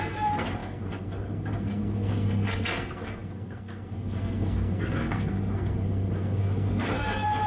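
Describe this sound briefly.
Excavator engine running steadily, heard from the cab, with repeated clunks and knocks as the bucket and thumb grab and break up brush.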